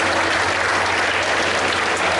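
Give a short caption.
Audience applauding.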